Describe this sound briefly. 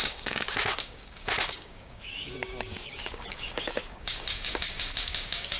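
Airsoft guns firing rapid full-auto bursts.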